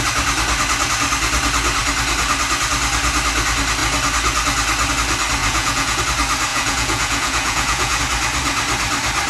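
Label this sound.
diesel engine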